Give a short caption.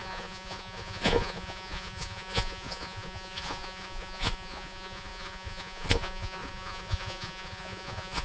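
Chopped chicken gizzards being dropped into a stainless steel bowl.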